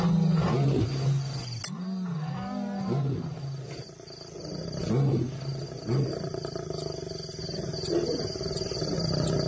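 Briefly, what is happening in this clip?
Male lions fighting.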